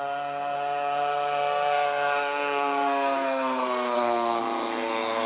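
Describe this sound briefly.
Radio-controlled P-51 Mustang scale model airplane flying past, its engine and propeller droning louder as it approaches.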